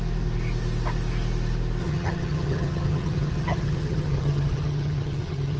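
Nissan Grand Livina's four-cylinder petrol engine idling steadily, heard from inside the cabin.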